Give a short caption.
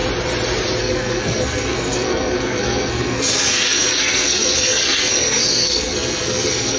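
CNC machining centre running, its axis drives moving the spindle head around the ballbar's circle during a ballbar test of the machine's motion.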